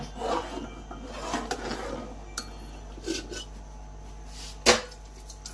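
A metal spoon scraping and clinking against the bottom and sides of a large metal pot as milk and rice for kheer are stirred without stopping, with one sharp knock about four and a half seconds in.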